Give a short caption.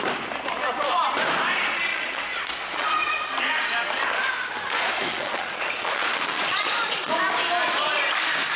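Ball hockey play.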